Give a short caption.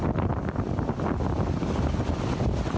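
Steady wind buffeting the microphone aboard an outrigger fishing boat under way, mixed with the continuous rush of water and the boat running.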